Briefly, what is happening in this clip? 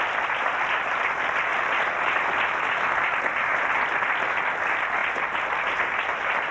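Studio audience applauding.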